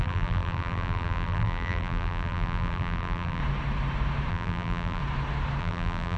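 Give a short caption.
Car driving: steady engine and road noise with a low hum.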